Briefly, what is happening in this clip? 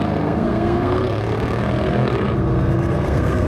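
Pickup truck's 5.3-litre V8 with a Texas Speed top-end build, launching off the line at full throttle.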